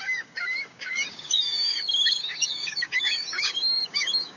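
Several downy gull chicks cheeping, many short high calls overlapping, some rising and some falling in pitch.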